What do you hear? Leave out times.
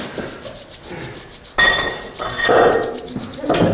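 Hands rubbing chalk into the palms.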